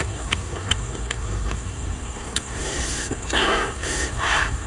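A person eating: short wet mouth clicks of chewing and lip smacking at a steady pace, then three short breathy noises about two and a half seconds in.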